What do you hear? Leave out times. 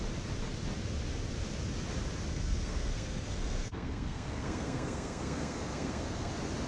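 Waterfall rushing: a loud, steady noise of falling water.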